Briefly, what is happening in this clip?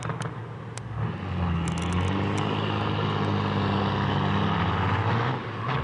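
Big-rig semi-truck diesel engines under full throttle in a drag race. The engine note climbs through each gear and drops at every shift, with more than one engine heard at once.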